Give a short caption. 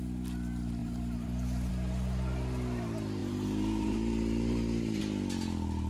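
Can-Am Maverick X3 side-by-side's turbocharged three-cylinder engine running at low revs as it drives slowly past close by. Its pitch dips.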